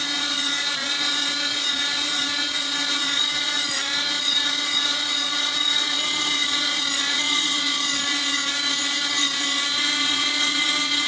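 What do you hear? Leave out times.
Handheld rotary tool with a small thin disc running at a steady high whine while it grinds the rust from between the serrations of a steel dagger blade; the pitch dips and wavers as the disc bears on the metal.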